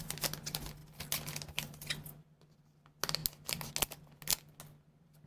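A stack of trading cards being handled, the cards sliding and flicking against each other in quick dry clicks. It comes in two runs with a short pause about halfway.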